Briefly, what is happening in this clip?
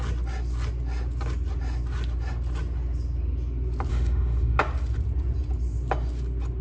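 Chef's knife chopping cooked chicken breast into chunks on a plastic cutting mat: a run of irregular knife strokes tapping the board, with a few louder knocks, over a steady low hum.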